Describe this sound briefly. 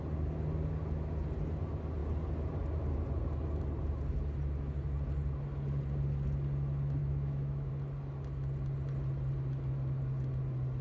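Ford Capri 1.6S's four-cylinder engine running steadily under way, heard from inside the car, over road noise.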